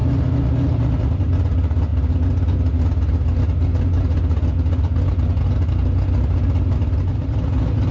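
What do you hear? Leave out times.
Chevrolet Vega drag car's engine running steadily at low speed, heard from inside the stripped cabin.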